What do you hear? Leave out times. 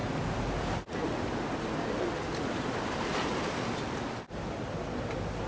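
Steady rushing of sea water around a moving boat, mixed with wind noise on the microphone, broken off for an instant a few times.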